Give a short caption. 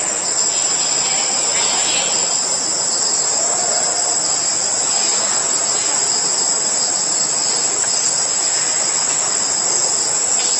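Steady, high-pitched drone of a forest insect chorus.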